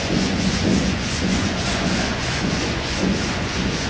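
Blackboard being wiped with an eraser: an even run of quick back-and-forth rubbing strokes across the board.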